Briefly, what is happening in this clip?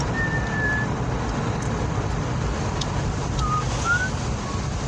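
Steady low rumble of a car driving, heard from inside the cabin, with scattered brief high chirps.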